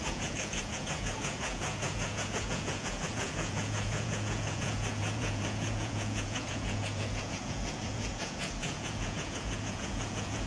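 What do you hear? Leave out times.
Shinrai backhoe loader's engine running steadily under load while its hydraulics hold the machine up off its wheels, with a fast even pulsing throughout.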